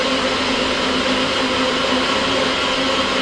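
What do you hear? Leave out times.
A few knocks and clatter.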